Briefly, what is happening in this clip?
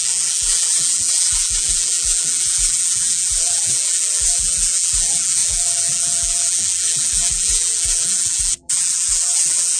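Oxtail pieces sizzling as they brown in a hot pan: a steady high frying hiss.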